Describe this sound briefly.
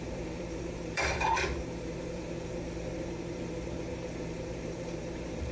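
Steady low kitchen hum.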